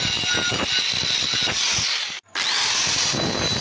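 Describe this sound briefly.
Angle grinder with a flap disc grinding the edge of a metal plate clamped in a vise: a steady, loud grinding with a high whine.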